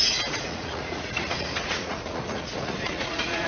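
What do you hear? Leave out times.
Train passing at close range: a loud, continuous rumble with the clickety-clack of wheels over rail joints, and several spells of high-pitched wheel squeal.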